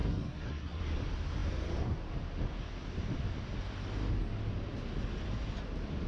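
Wind buffeting the microphone in a steady low rumble, mixed with road traffic passing alongside.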